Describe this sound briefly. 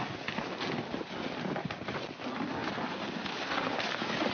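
Boots crunching through snow and a loaded sled scraping and sliding over the snowy trail, a steady crackly crunching.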